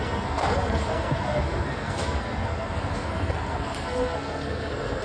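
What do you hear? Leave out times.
Soap-processing machine running with a steady low mechanical rumble as green soap mass drops from its roller into the trough.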